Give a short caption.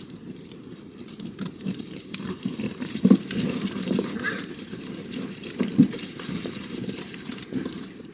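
A sounder of wild boar foraging in snow and leaf litter.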